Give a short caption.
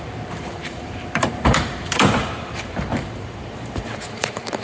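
Car door of a 1978 Chevrolet Corvette coupe being unlatched and swung open.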